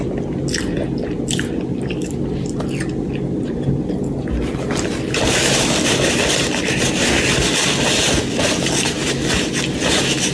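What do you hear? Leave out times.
Close-up eating sounds: chewing with sparse small mouth clicks.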